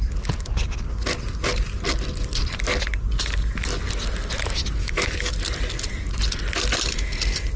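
Footsteps crunching and scraping over rough ground, irregular steps.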